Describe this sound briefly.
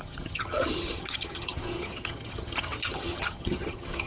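Close-miked chewing and wet mouth sounds of a person eating rice and chicken curry with his hand, with scattered small smacks and clicks, and fingers squishing and mixing rice on the plate.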